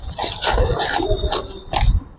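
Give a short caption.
A small cardboard box being handled and rummaged through by hand.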